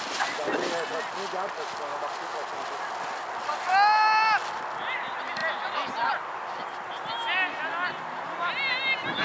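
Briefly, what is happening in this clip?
Indistinct shouts and voices of players and spectators carrying across an outdoor soccer field.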